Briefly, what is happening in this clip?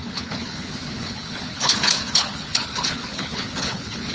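Several LiuGong hydraulic excavators running steadily while digging, with frequent clanks and knocks from buckets working stony soil.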